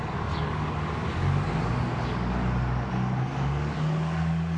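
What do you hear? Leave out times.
Street traffic at an intersection: cars passing over a steady road noise.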